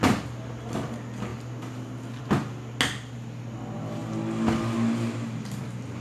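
Wire whisk beating thick sweet potato cake batter in a glass bowl, with a few sharp clicks as the whisk knocks against the bowl and softer scraping in between. A steady low hum runs underneath.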